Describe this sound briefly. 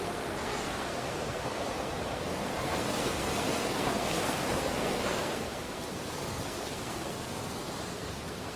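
Gusty wind rushing, an even noise with no distinct events.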